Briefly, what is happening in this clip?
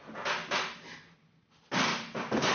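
Handling noise from hands working on the upended ATV's parts.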